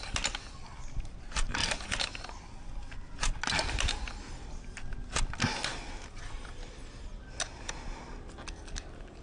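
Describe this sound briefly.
Multi-pump pneumatic air rifle being pumped.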